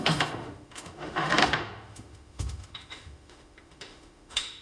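Steel muck spreader flail chains rattling and clinking against each other and the rotor shaft as they are handled and fitted. There are two spells of jangling, one at the start and one about one and a half seconds in, then a couple of single metal knocks.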